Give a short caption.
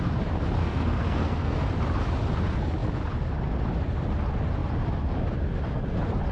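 Motorcycle riding at speed, heard from a bike-mounted camera: a steady engine drone under heavy wind rush on the microphone.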